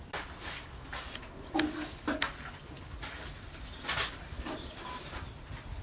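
Red deer moving about in a muddy wallow: scattered short rustles, steps and wet splashes, the loudest about two seconds in and again past the middle.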